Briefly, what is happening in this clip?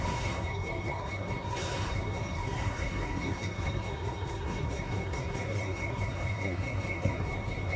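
A General Electric diesel switcher locomotive running steadily at close range.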